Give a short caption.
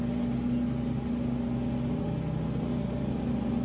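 Loaded logging truck's diesel engine running steadily on a hill road.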